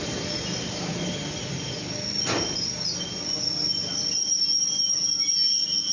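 ER9M electric multiple unit rolling slowly into the station, with a rumble and a steady high squeal from its wheels and brakes as it slows. There is a sharp knock about two seconds in. The squeal and rumble die away near the end as the train comes to a stop.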